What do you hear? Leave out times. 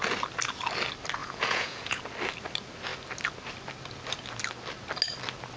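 Close-up chewing of Reese's Peanut Butter Puffs cereal: the puffs crunch and crackle in bouts, with quieter stretches of softer chewing in between.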